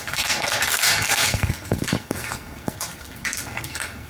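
Cereal bar's wrapper crinkling and crackling as it is pulled open, loudest in the first second and a half, then a few faint crackles.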